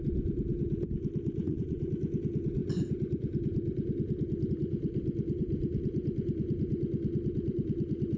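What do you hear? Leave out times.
A small boat's engine running steadily at trolling speed.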